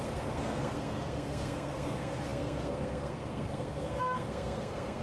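Steady engine and road noise of a moving truck, with one short pitched beep about four seconds in.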